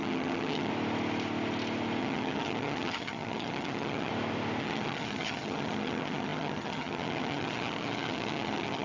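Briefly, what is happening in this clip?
Large truck-mounted wood chipper running steadily while it shreds brushwood fed in by a grapple, with scattered cracking and splintering of branches.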